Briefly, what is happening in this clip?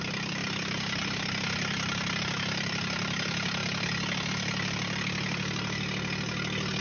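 Mahindra tractor's diesel engine running with no silencer on the exhaust, a loud, steady unmuffled note as the tractor drives along.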